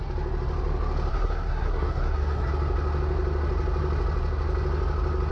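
Heavy engine running steadily and loudly, cutting off abruptly near the end.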